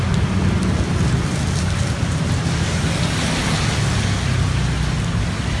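Wind rumbling on the phone's microphone over a steady hiss of falling rain.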